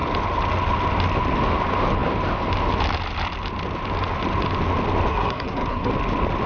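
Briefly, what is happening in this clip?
Steady rolling noise of a cross bike being ridden on a road: low tyre and wind rumble with a steady high tone throughout.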